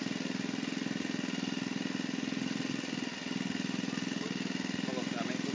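A small engine running steadily with a fast, even pulse, briefly dropping in level about three seconds in; a voice is faintly heard near the end.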